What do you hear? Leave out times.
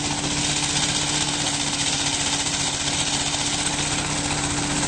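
Engine-driven paddy threshing machine running steadily while rice stalks are fed through it, a continuous machine hum with a steady pitch.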